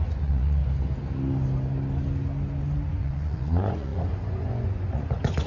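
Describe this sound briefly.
A car engine idling nearby with a low steady rumble, under crowd chatter.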